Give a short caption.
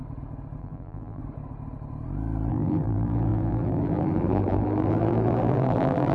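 Kawasaki ZX-10R's inline-four engine running quietly at low revs.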